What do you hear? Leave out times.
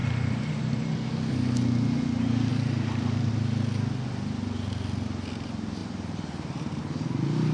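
A motor engine running steadily.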